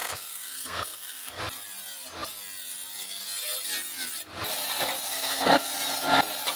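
Sheet iron being worked by hand: a few light, separate clinks, then from about four and a half seconds in, repeated rasping scrapes of iron discs.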